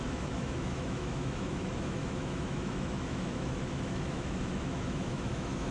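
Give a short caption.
Steady rush of airflow over a Schweizer SGS 2-32 glider in unpowered soaring flight, even and unbroken.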